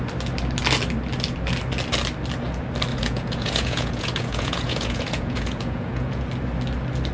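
Crinkling and crackling of a foil blind bag being pulled from its cardboard box and handled open, an irregular run of crackles that eases off about five seconds in.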